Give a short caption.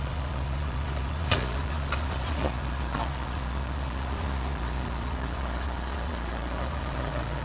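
Diesel engines of construction machinery, a mini excavator and a farm tractor, running with a steady low hum. Occasional knocks come through.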